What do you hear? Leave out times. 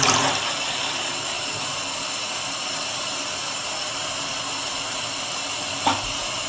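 Water running from a tap in a steady stream into a sink.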